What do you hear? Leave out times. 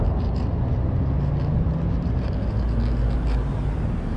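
Street traffic: cars passing on a city street, a steady rumble with a wandering engine hum.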